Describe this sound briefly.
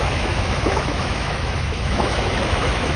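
Small waves gently lapping on a sandy shore of calm bay water, over a steady low rumble of wind on the microphone.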